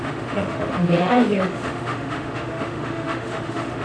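A dog panting in quick, rhythmic breaths.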